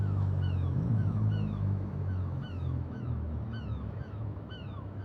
Soundscapes > Other
Saint Nazaire industrial seagulls
industrial, bridge, harbour, field-recording, docks, seagulls, ambiance, work, engine, port, Saint-Nazaire, boat, ship, industrie